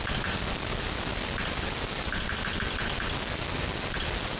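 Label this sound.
computer mouse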